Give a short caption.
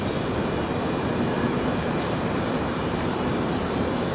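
Steady chorus of insects, a constant high-pitched trill over a background hiss, with scattered short faint chirps.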